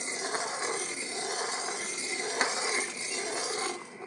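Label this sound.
ladle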